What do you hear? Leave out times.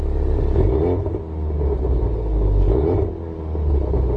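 Ford Focus RS Mk3 turbocharged four-cylinder idling on a cold start through a valved Scorpion cat-back exhaust. The note swings repeatedly between louder and quieter as the exhaust valve is opened and closed by remote; the closed valve makes the car much quieter.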